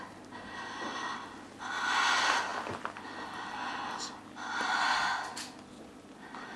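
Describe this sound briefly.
A woman in labour breathing heavily.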